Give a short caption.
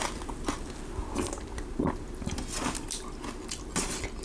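A person eating braised beef noodle soup: chewing and biting, with many short clicks and crunches.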